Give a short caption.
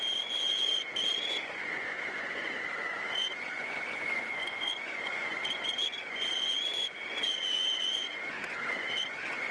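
Rushing wind on a hang glider in flight.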